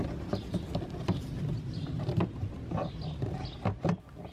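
Plastic cabin air filter tray being slid into its housing under the cowl and pushed behind the casing tabs: an uneven plastic rubbing noise with several sharp clicks and knocks.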